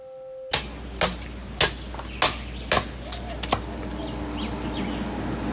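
Machete chopping into a green coconut: five sharp chops about half a second apart, then a couple of lighter taps.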